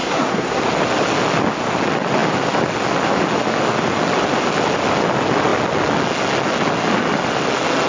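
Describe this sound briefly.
Wind rushing over the microphone, with a radio-controlled aircraft flying.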